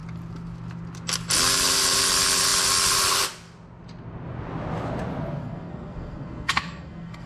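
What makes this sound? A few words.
electric ratchet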